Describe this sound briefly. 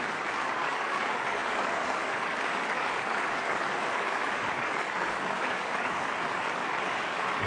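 Sustained applause from a large crowd, dense and steady throughout.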